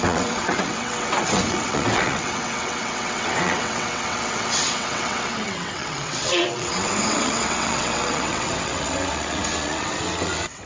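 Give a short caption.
International MaxxForce diesel of a Labrie Expert side-loader garbage truck idling.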